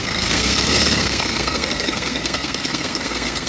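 Paper boxer-twin air engine revved hard on compressed air: loud rushing air with a fast, even clatter from the running engine, which stops sharply near the end.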